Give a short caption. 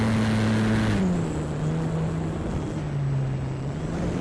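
A model airplane's motor and propeller, heard from on board, running with a steady buzz over a rush of wind.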